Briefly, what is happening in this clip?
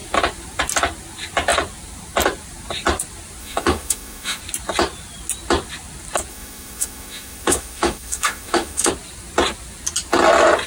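Paper pages of a large coffee table art book being turned and flicked one after another: irregular soft flips and taps.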